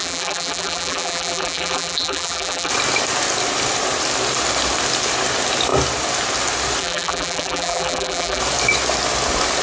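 Onion-tomato masala sizzling in a frying pan with a steady faint hiss. A couple of light knocks, the sharpest about two seconds in and another near six seconds, come as frozen lamb meatballs are set into the sauce.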